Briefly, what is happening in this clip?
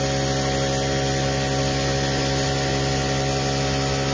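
Electric paint sprayer running, spraying paint.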